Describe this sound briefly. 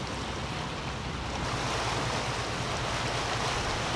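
Water rushing and splashing along the hull of a fishing boat under way, with wind on the microphone and a steady low engine hum beneath.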